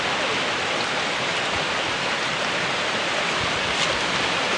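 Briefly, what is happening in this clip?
Steady rush of stream water pouring over low rock cascades.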